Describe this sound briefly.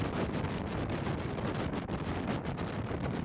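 Strong wind buffeting the microphone: a loud, steady rush of noise with constant rapid crackling gusts.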